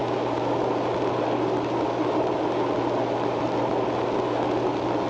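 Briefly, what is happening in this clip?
Steady noise of a laboratory wave tank running, its wave-making machinery and moving water, with a steady low hum underneath.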